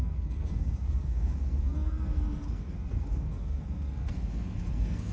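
Camper van driving at road speed, heard from inside the cab: a steady low rumble of engine and tyres.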